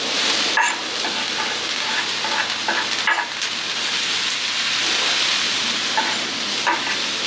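Sliced onion and peppers sizzling in hot oil on a Blackstone flat-top griddle, a steady hiss. A few sharp clicks from the knife scraping the vegetables off the wooden cutting board onto the steel.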